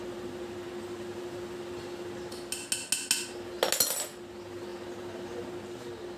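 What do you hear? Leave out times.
Steel gears and shafts clinking against the aluminium crankcase as a motorcycle gearbox is assembled by hand: a few light clicks early.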